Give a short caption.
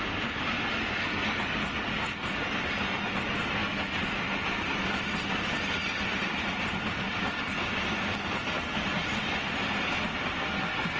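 Diesel-hauled express passenger train running through a station at speed.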